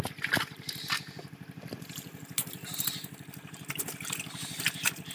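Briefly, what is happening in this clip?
Water splashing and trickling from a fine mesh fishing net full of live fish being lifted and emptied, with many short flapping splashes.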